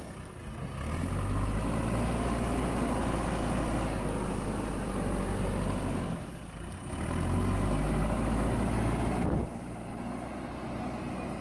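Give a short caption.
Diesel engine of a JCB backhoe loader running under load and revving up and down several times as the front loader bucket pushes and scrapes soil.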